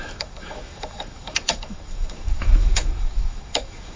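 Irregular metallic clicks and knocks of bicycle parts and a spanner being handled while an e-bike is assembled, with a low rumble about two and a half seconds in.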